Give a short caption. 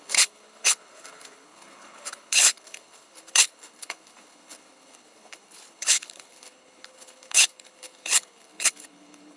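Brush and vines rustling as they are pulled, with small snaps.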